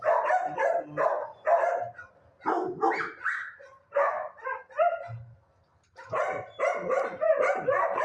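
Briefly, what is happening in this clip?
Dogs barking in shelter kennels: many barks overlapping into a near-continuous din.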